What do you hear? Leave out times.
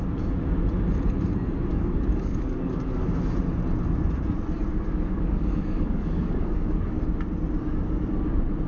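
Car's engine and tyre and road noise heard from inside the cabin while driving, steady and unbroken.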